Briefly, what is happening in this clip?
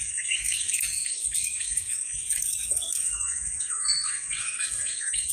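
Small birds chirping in a string of short, quick notes, over a faint steady high-pitched whine.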